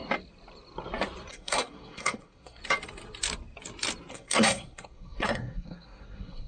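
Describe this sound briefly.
Irregular metal clinks, taps and knocks as a John Deere 410 backhoe's diesel injection pump is handled and worked at its mount on the engine, with a few sharper knocks now and then.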